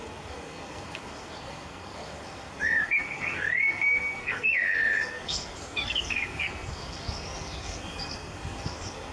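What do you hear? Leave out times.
Young wrens chirping in short rising and falling calls from a nest box, in three bursts.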